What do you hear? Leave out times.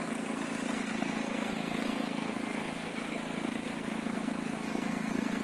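Sonalika DI-35 tractor's diesel engine running steadily.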